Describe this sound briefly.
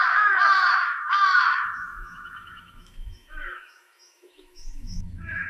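Crow cawing.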